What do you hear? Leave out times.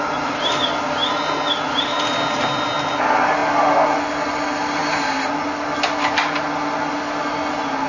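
The hydraulic pump and drive of a radio-controlled model excavator run steadily while its scrap grapple works.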